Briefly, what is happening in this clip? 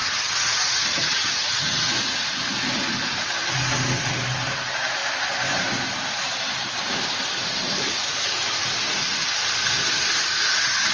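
Tomix N scale model trains running on the layout.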